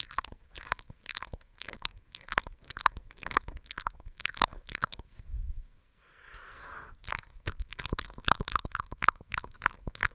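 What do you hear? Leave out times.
Cupped mouth sounds made with both hands around the mouth pressed close to a foam-covered microphone.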